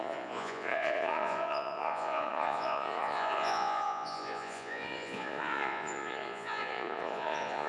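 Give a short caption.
Basketball dribbled on a hardwood gym floor, with players' and spectators' voices echoing through a large gym.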